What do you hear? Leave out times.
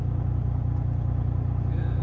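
Kenworth semi truck's diesel engine idling, heard from inside the cab as a low, steady sound.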